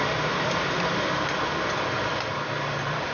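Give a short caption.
Gas wok burner running steadily under a sizzling stir-fry, with a few sharp clinks and scrapes as a metal ladle works the food in the small wok.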